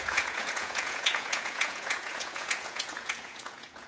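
An auditorium audience applauding at the close of a talk, many hands clapping together, then dying away about three and a half seconds in.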